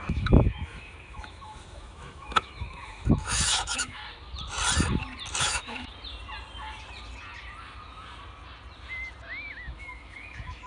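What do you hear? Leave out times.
Sharpening stone of a guided knife sharpener rasping across the steel blade of a hawkbill pruning knife.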